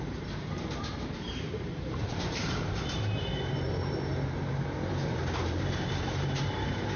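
Domestic pigeons cooing in a low, steady rumble, with a few short high chirps and a few sharp clicks over it.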